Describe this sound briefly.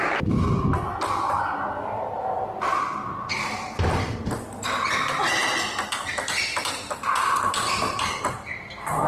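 Celluloid-style table tennis ball being struck by the paddles and bouncing on the table in quick, sharp clicks during rallies.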